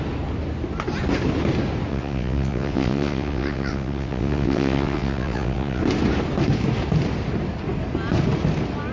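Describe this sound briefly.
Aerial fireworks display: shells bursting in the sky in many sharp bangs, coming in quick, irregular succession.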